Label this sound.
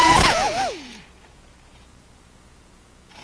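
drone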